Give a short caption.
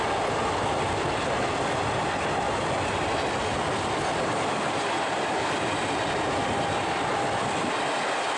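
Coaches of an Indian express passenger train rolling past at speed, wheels clattering over the rail joints, with a thin ringing tone that comes and goes.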